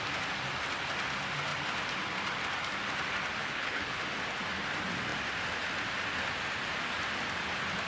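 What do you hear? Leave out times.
Model railway freight train of silo wagons behind two model BLS Re 4/4 locomotives running along the track: a steady rushing noise of wheels on rails and running motors.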